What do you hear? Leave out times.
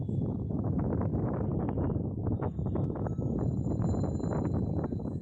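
Wind buffeting the microphone in uneven gusts, a rough rumbling that dips and swells several times.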